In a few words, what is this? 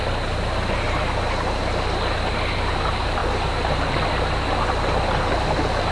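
creek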